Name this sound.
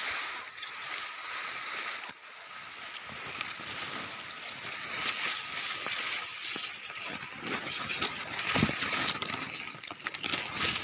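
grass rustling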